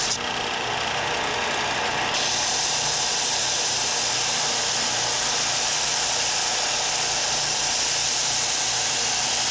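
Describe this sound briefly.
Power tool running steadily on wood, a loud even hiss with no breaks.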